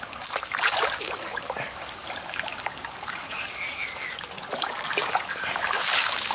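Shallow water splashing and trickling as someone wades and works a line, with a few short sharp splashes and a longer splashy rustle near the end.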